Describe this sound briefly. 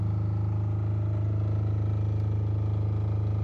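Silent-canopy generator set with a 186-type single-cylinder air-cooled diesel engine starting on the electric starter.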